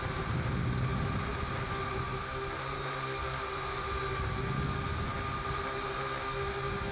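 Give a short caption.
Small multirotor drone's electric motors and propellers whining steadily, recorded by the drone's own camera, with the pitch wavering slightly as it holds and drifts; an uneven low rumble of wind or prop wash buffets the microphone underneath.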